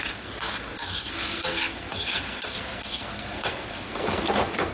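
Spatula scraping and clacking against a wok as chicken pieces are stir-fried, with a steady sizzle underneath. The scrapes come irregularly, a few each second.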